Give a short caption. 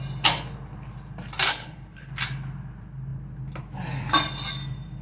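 Steel bar clanking against the steel base bars of a power hammer as it is levered to bend a kinked bar straight. About six sharp metallic clanks come at uneven intervals.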